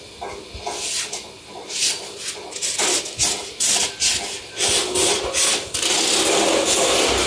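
Marker scribbling on paper in quick repeated strokes, faint at first and getting louder and busier from about one and a half seconds in.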